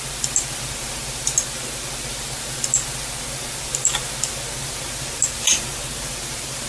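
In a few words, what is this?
computer mouse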